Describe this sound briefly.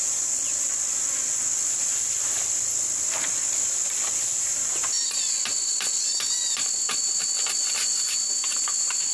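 A steady high-pitched drone of insects, with scattered sharp clicks and knocks from knife work on plant stems and wood.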